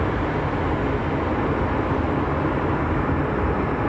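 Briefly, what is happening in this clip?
Boeing 737-800's CFM56-7B jet engines at taxi power, a steady rumble with a faint high whine.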